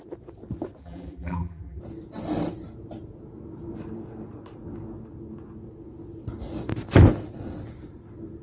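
Handling noises: scattered clicks and short scrapes over a faint steady hum, with one loud thump about six and a half seconds in.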